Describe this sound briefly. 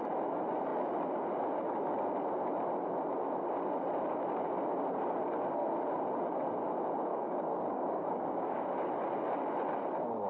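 A loud, steady rushing rumble that fills the whole stretch.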